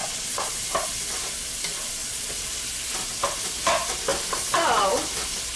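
Cubed chicken sizzling in hot oil in a wok while a wooden spatula stirs it, scraping and knocking against the pan over and over under a steady sizzle, with a few longer scrapes near the end.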